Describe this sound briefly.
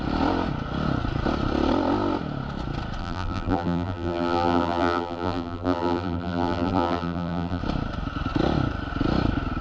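Husqvarna FC450's single-cylinder four-stroke engine being ridden hard on a woods trail, revving up and falling back over and over, with rattling knocks from the bike over the bumps.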